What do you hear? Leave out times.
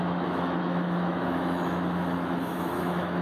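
Metro trains at a station platform: one pulls away and another rolls in and brakes to a stop.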